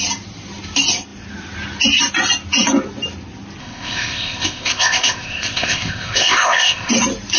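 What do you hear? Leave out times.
Metal spatula scraping and clanking against a kadai as leafy greens are stir-fried, with the oil sizzling.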